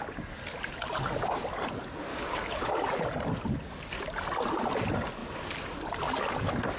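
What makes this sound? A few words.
water splashing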